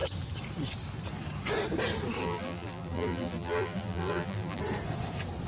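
Short animal calls repeated several times, roughly twice a second at times, over a steady low background noise.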